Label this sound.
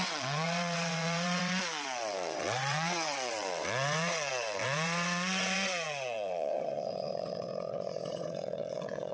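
chainsaw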